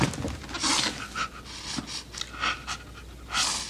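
An elderly man sobbing: a few short, shaky, breathy sobs.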